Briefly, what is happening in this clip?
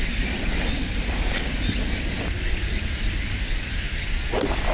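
52-degree wedge striking a golf ball and taking turf on a fairway shot.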